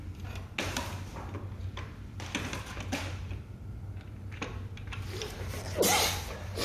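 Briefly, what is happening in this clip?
Scattered clicks and knocks of a scooter's front wheel, fork and axle bolt being handled while the wheel is worked off the fork.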